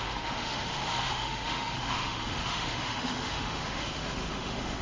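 Steady street traffic noise: vehicle engines running, with one short click just before the end.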